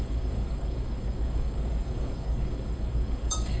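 Hands mixing pizza dough in a glass mixing bowl, over a steady low hum, with one brief light clink against the glass near the end.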